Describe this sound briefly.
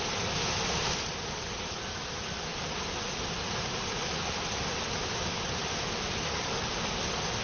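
Steady rushing roar of a waterfall, white water pouring over a rock ledge.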